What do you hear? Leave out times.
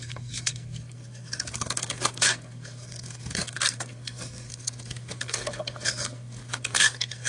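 Utility-knife blade carving slices off a bar of soap: irregular runs of crisp crunching and cracking as each slice splits and breaks away, some strokes coming in quick clusters and others alone. A steady low hum runs beneath.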